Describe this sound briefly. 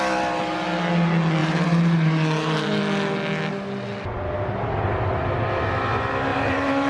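Historic BRM racing cars passing one after another at speed, among them the front-engined BRM V16 with its supercharged 1.5-litre sixteen-cylinder engine. The multi-cylinder engine notes are loud and rise and fall in pitch as each car goes by.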